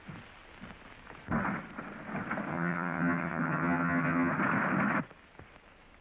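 A horse-drawn stagecoach and its galloping team: a dense rumbling clatter of hooves and wheels. It comes in about one and a half seconds in, grows louder and cuts off abruptly about three and a half seconds later.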